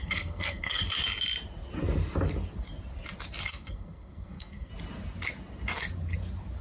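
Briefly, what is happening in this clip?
Steel parts of a milling-head adapter handled by hand: light metallic clicks and clinks as a threaded steel rod is worked through the steel shank.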